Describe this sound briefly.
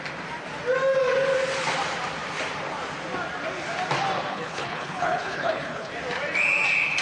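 Ice hockey game sound: voices shouting from the bench and stands, over sticks and puck clacking sharply on the ice. A steady low hum runs underneath.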